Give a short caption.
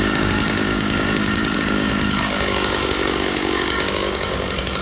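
Kubota MX5400 tractor's diesel engine running steadily.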